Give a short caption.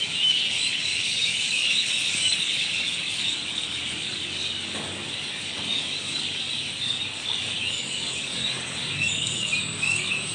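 Outdoor riverside ambience.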